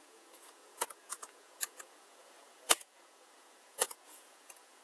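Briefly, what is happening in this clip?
Typing on a computer keyboard: irregular key clicks in quick runs, broken by short pauses.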